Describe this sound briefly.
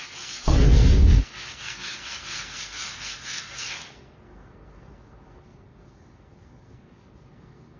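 Sandpaper rubbed by hand over a painted wall in quick back-and-forth scraping strokes, scuffing off the old, peeling paint before repainting.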